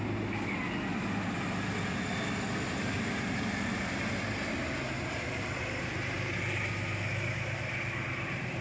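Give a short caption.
Metro-North commuter train cars rolling across a steel railroad bridge: a loud, steady low rumble and hum.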